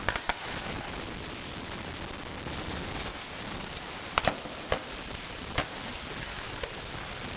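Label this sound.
hiss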